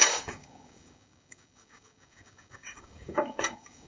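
Pencil writing on a paper notebook: a short scratchy stroke at the start, a quiet gap, then a few more pencil strokes near the end.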